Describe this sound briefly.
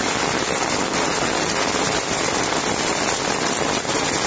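Heavy rain falling steadily on a wet paved road and the grass and trees beside it: a dense hiss of countless drops spattering.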